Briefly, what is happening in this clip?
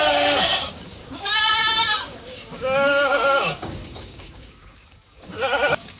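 Goats bleating again and again, about fifteen calls, each a wavering, quavering cry at a different pitch, with short pauses between.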